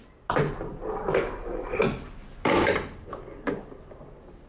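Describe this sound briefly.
Fingerboard being ridden over plywood ramps.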